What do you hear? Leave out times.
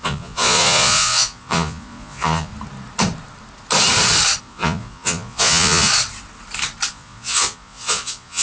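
Cordless drill-driver running in four short bursts, driving screws into the caravan's door lintel, with clicks and knocks of handling between the runs.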